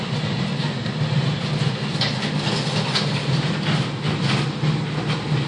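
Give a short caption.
Large mobile crane's diesel engine running with a steady low drone, with occasional clicks and rattles over it.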